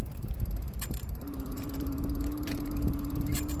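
Juiced Scorpion X e-bike riding along, with low wind and road rumble on the microphone and a steady hum from its hub motor that comes in about one and a half seconds in. A few sharp clicks or rattles sound over it.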